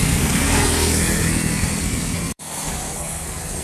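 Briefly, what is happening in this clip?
Road traffic, with an SUV driving past close by.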